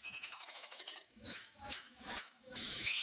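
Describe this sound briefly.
Lovebird calling in high, shrill notes. It gives a dense unbroken chattering trill.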